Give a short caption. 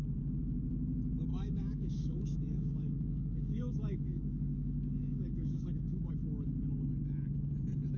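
Steady drone of a Honda Civic's engine and road noise heard inside the cabin while cruising.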